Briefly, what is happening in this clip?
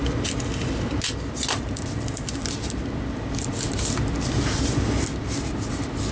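Clear adhesive tape pulled off a small handheld dispenser and pressed onto a cardboard box.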